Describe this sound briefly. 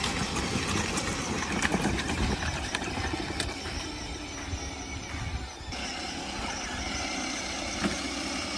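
Battery-powered ride-on toy Jeep's electric motors and plastic gearboxes whining steadily as it drives over dirt and gravel.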